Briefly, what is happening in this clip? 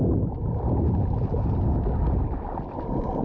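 Seawater gurgling and sloshing, heard muffled from under the surface.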